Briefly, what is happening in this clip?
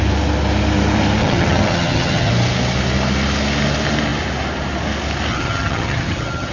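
Motor vehicle engine running amid road noise.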